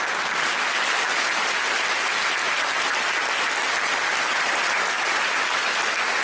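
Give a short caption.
Audience applauding.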